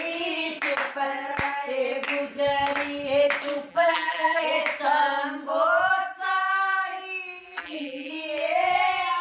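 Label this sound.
singing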